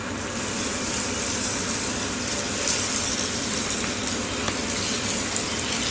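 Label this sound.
water pouring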